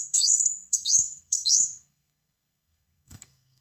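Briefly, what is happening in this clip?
Caged male kolibri muncang sunbird singing.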